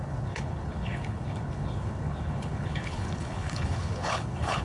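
A machete blade strikes a coconut shell once with a sharp crack, then coconut water trickles out of the opened nut into a plastic dipper in several short splashy spurts near the end.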